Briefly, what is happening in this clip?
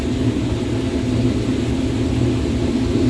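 Case IH 2388 combine running steadily under load while harvesting corn, heard from inside the cab as a constant drone with a steady hum.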